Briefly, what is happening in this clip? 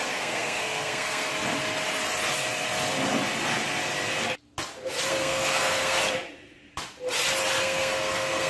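Hiroma electric pressure washer running, its motor hum with a steady whine under the hiss of the water jet spraying a car's bodywork.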